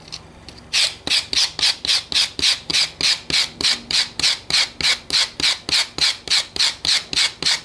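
Wire brush scraping in quick, even strokes over a yucca leaf on a wooden board, about three to four strokes a second starting about a second in, stripping the leaf's flesh to free the fibres at the tip.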